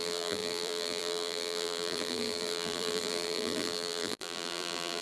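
Electric hand mixer motor running steadily at speed, its beaters whisking a thick mascarpone and egg-yolk cream in a stainless steel bowl, with a brief break about four seconds in.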